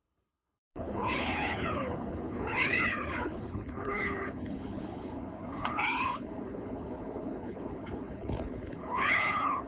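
Orange-and-white cat meowing five times, short high calls that rise and fall, over a steady background hiss starting about half a second in.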